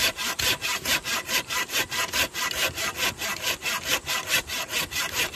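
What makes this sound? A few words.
hand saw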